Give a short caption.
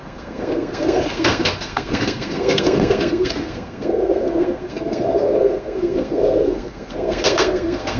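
Several Pakistani teddy pigeons cooing, their low rolling coos overlapping in repeated phrases. A few sharp clicks come through the cooing.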